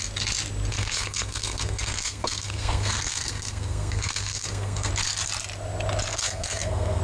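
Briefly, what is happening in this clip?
Lego model of a No-Limit fairground ride working.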